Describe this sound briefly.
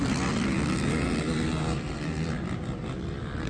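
Racing ATV (quad) engines revving, their pitch climbing and dropping back again and again.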